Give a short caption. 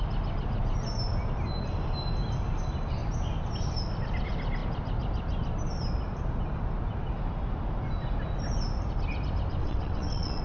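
Several songbirds chirping and singing in short calls over a steady low outdoor rumble.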